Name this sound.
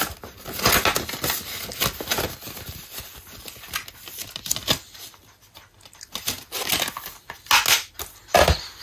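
paper rustling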